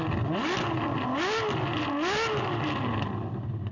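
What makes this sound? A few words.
sports car engine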